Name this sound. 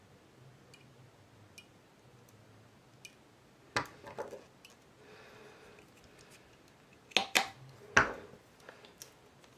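leatherworking tools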